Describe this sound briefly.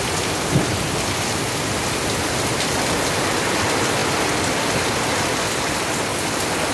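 Heavy rain falling steadily through trees and onto a tarpaulin awning and corrugated metal roof, with runoff streaming off the awning's edge.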